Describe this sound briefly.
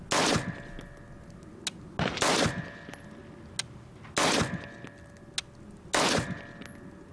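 AR-15 rifle firing 5.56 NATO rounds.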